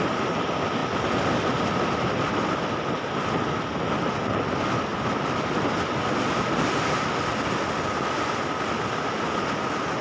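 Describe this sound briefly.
Steady noise of a moving road vehicle, engine and road rush together, with a constant high whine running through it.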